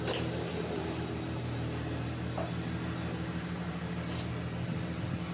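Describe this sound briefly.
A steady low machine hum runs throughout.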